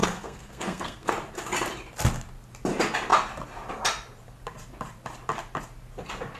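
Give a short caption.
Plastic wrapper of ontbijtkoek rustling as it is pulled open, with a table knife clicking and scraping against a plate.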